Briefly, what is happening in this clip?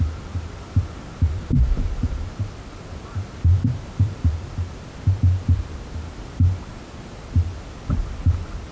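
Irregular, muffled low thumps of water slapping an inflatable stand-up paddleboard, carried through the board into a camera mounted on its deck.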